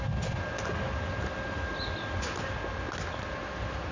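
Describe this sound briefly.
Sheffield Supertram light-rail tram passing close and pulling away over pointwork: a steady whine from the tram with the sharp clicks and knocks of its wheels crossing rail joints and points, growing quieter as it draws off.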